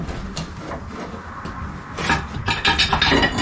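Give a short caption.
Tire and wheel being handled on a manual tire changer's steel post: scattered knocks and clanks.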